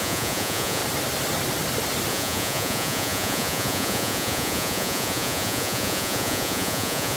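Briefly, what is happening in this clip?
A waterfall and the small cascade at its foot pouring over rocks: a steady, even rush of falling water that does not change in level.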